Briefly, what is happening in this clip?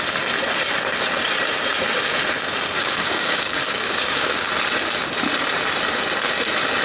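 Labdanum resin sizzling and crackling on a hot charcoal tablet in a censer.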